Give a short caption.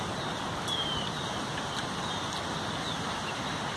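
Small birds chirping with short, scattered calls over a steady outdoor hiss of forest ambience.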